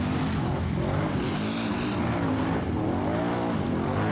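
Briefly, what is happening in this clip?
Several quad ATV engines revving hard, their pitch climbing and dropping over and over, as the quads claw up a steep muddy bank with wheels spinning.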